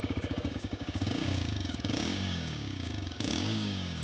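TVS Raider 125's single-cylinder air-cooled engine running at idle and revved a couple of times, each blip rising and falling back, heard at the exhaust.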